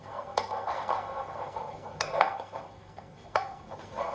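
A metal spoon stirring raisins and flour in a small ceramic bowl: soft scraping with about four sharp clinks of spoon on bowl.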